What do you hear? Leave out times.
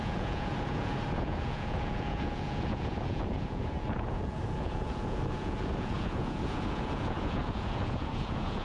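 Motorboat engine running steadily at speed, with wind buffeting the microphone and water rushing past the hull.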